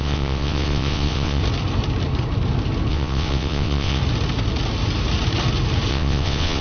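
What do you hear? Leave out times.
Steady low rumble of a car, with a fainter hiss and light patter of rain over it.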